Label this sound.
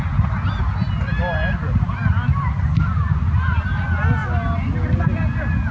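bird flock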